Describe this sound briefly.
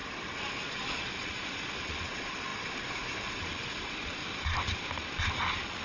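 A whitewater kayak being paddled through shallow water beside a rocky bank: a few sharp knocks and splashes of the paddle.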